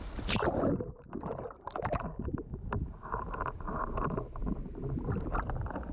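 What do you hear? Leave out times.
Sea water sloshing and splashing in uneven surges, with wind buffeting the microphone in a constant low rumble.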